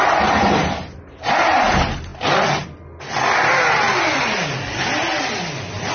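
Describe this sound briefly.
Steel folding garage door clad in galvalume sheet being pushed along its track. First come several short scraping bursts.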